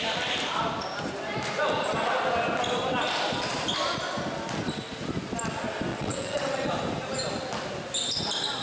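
Game sounds in an echoing gym: a basketball bouncing on the court amid players' and spectators' shouts and chatter, with short high squeaks in the later part.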